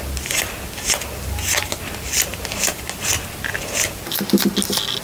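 A deck of small cardboard game cards being thumbed through one card at a time, each card sliding off with a faint papery click, about two a second.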